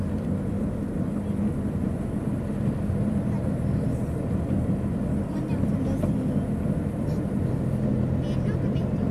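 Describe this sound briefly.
Steady low drone of a car's engine and tyre noise on the road, heard from inside the moving car.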